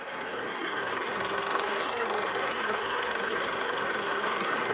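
Film projector running: a steady mechanical whir with a rapid, even clatter, fading up over the first second or so.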